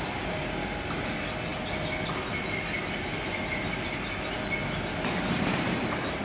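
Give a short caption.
Sawdust briquette machine and its wire-mesh outfeed conveyor running steadily while pressing sawdust into briquettes: a continuous mechanical rubbing noise with a faint steady whine.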